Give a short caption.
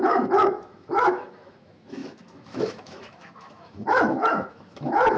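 Dog barking repeatedly in short runs of two or three barks, with brief pauses between the runs.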